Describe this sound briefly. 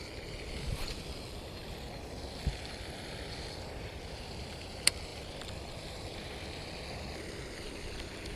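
Steady outdoor background noise with light wind on the microphone, broken by a few sharp clicks from handling a fishing rod and baitcasting reel.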